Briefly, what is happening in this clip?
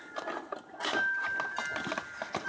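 Gloved hands handling and opening a cardboard parts box.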